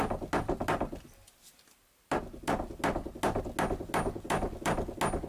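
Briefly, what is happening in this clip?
Hammering nails into wood to fix a wooden handle onto a cabin door.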